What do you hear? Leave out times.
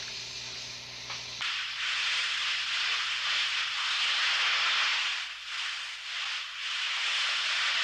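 Steady hum of running workshop machinery with a rushing noise.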